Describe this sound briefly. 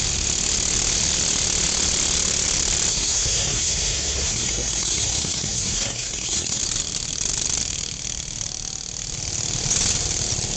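Small 6.5 hp single-cylinder engine of an off-road racing kart running hard, heard from on board, with a steady high hiss over the engine.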